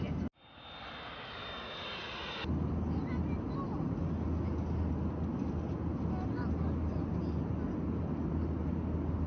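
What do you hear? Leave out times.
Steady roar of engine and air noise inside a passenger jet's cabin, with a low hum underneath.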